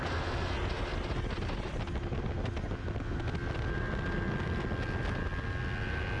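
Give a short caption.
Onboard sound of a 2020 Kawasaki Ninja 400's parallel-twin engine running hard at racing speed, under heavy wind buffeting on the microphone. The engine note holds steady through long corners.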